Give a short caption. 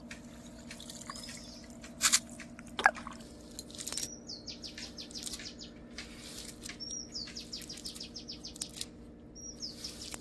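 River water splashing and trickling in scattered bursts.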